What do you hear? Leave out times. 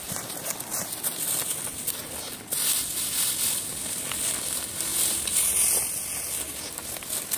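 Dry grass and a plastic sheet rustling and crinkling as they are handled, in irregular scratchy bursts.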